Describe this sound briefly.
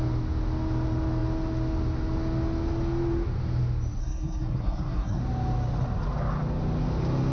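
LS V8 engine of a Mazda Miata race car, heard from inside the cockpit at speed on a circuit. The engine note climbs in pitch in several long pulls, broken by short drops.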